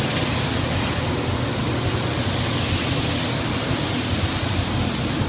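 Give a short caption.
Gravity-feed paint spray gun hissing steadily as it sprays a car body panel, over a low steady drone.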